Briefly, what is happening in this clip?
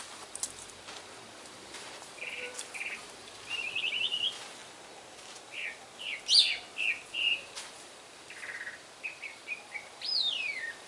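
Songbirds calling: scattered sharp chirps and short twittering phrases.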